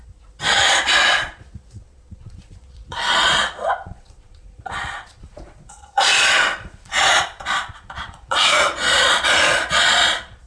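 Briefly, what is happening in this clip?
A woman gasping and breathing hard in distress, in uneven bursts with quiet pauses between them.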